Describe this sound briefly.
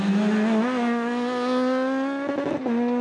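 Rally cars' four-cylinder engines driven hard through corners, one car after another: a Skoda Fabia RS Rally2 and a Renault Clio S1600. The engine pitch climbs and drops over and over as the drivers accelerate, change gear and lift off.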